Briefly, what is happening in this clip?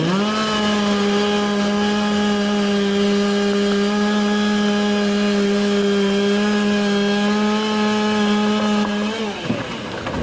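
Chainsaw cutting up a storm-felled tree.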